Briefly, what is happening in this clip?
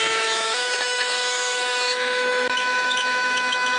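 Combination jointer-planer running with a steady high machine whine over the noise of its cutterhead as boards are fed through the thicknesser.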